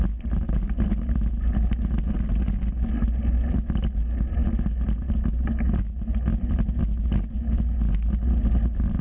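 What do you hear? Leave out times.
Mountain bike ridden fast over a dirt singletrack, heard from a camera on the bike: a steady low rumble of wind on the microphone and tyres on dirt, with frequent rattles and knocks as the bike goes over bumps.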